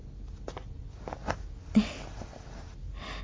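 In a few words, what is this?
handling noise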